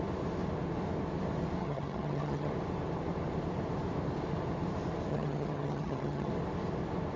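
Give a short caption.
Steady low drone of a ship's engine heard from on board, unchanging throughout.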